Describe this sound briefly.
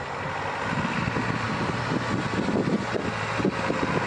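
Auverland 4x4's engine working off-road, its revs rising and falling as it climbs and drops over sandy mounds, heard from a distance.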